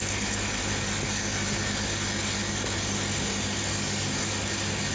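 Steady low room hum and hiss, with a brief rustle just after the start and a faint click about two and a half seconds in, as jumper wires are handled and pushed into a breadboard.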